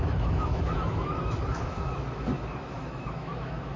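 Wind buffeting the microphone over a low city traffic rumble, strongest at first and dying away over the first two or three seconds to a quieter room hush, with a few faint high chirps in the first couple of seconds.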